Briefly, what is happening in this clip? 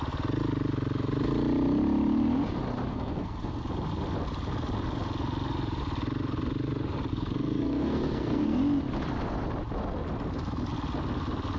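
Husqvarna FE 501 dirt bike's single-cylinder four-stroke engine running hard, its revs rising and falling again and again as the bike accelerates and slows through tight turns.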